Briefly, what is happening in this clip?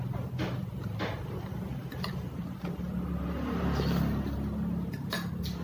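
Close-up mouth sounds of chewing soft bread with dal, with sharp clicks of a metal spoon against a small glass bowl and plate.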